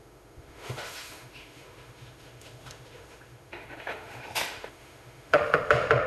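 Kitchen handling sounds as smoothie ingredients go into a plastic blender jar: scattered light knocks and rustles, then near the end a quick run of sharp rattling taps, about six a second, from a spice jar being shaken over the jar.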